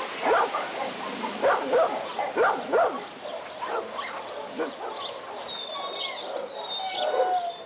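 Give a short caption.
Dogs barking in shelter kennels.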